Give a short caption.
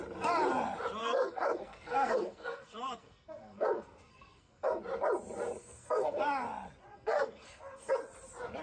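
A dog barking in repeated short bursts during protection training, with human shouting mixed in and a couple of brief lulls.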